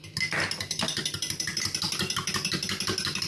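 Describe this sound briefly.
Fork beating egg and milk in a glass measuring cup.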